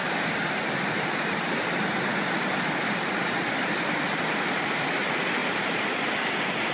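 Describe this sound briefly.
Large plaza fountain's ring of vertical water jets splashing down into its basin: a steady, unbroken rush of falling water.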